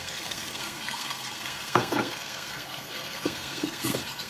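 Water poured into a tin rasam pot of cut tomatoes, with a few light knocks, the loudest about two seconds in.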